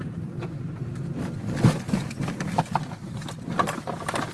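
Car driving on a rough, potholed road, heard from inside the cabin: a steady low road rumble, then irregular knocks and thumps from about two seconds in as it jolts over the holes, the loudest thump first.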